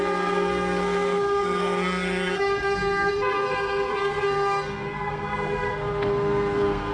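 Truck horns sounding in long, overlapping blasts, held almost without a break and changing pitch a couple of times: protest honking by trucks during a truck strike.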